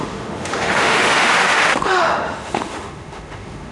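A tennis ball struck with a crack at the very start, then crowd applause swelling for a little over a second and cutting off abruptly. A single ball hit or bounce follows a little later.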